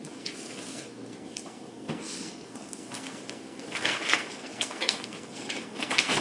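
Household handling sounds: clicks, knocks and rustling as the front door is opened and a stroller is moved about, over a steady room hum. The loudest knocks come about four seconds in and again near the end.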